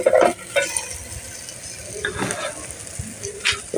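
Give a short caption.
An orange plastic utensil repeatedly scraping and clinking against a metal can while turning pieces of food frying in oil, over a faint sizzle.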